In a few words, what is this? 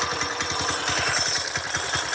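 mini bike engine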